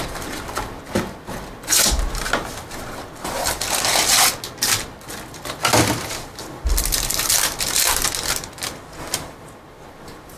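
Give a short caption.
Plastic shrink wrap and a cardboard trading-card box being torn open and handled.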